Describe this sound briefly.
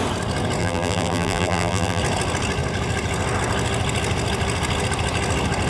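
Antonov An-2 biplane's nine-cylinder Shvetsov ASh-62IR radial engine running steadily on the ground, propeller turning, heard close up.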